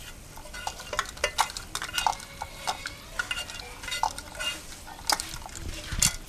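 A spatula scraping and tapping against a nonstick frying pan as roasted ground spices are knocked out of it into a pot, making irregular clicks and scrapes. The strongest knocks come about five and six seconds in. The pot of beef in oil sizzles faintly beneath.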